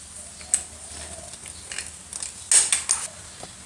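Rusty 1940s Miller Falls two-speed hand drill being handled with its crank turned: sharp metal clicks and clunks from the crank and gears. One comes about a second in, then a quick run of three a little past halfway.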